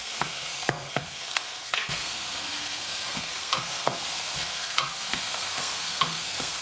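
Chopped onion, garlic and tomato sizzling in oil in a stainless steel frying pan, stirred with a slotted spatula that clicks and scrapes against the pan every second or so.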